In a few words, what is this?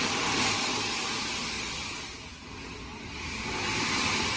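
steam locomotive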